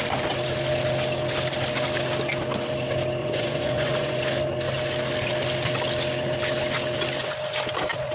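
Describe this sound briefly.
Dishes, cups and pans clinking and knocking while being washed by hand at a kitchen sink, with the tap running, over a steady mechanical hum.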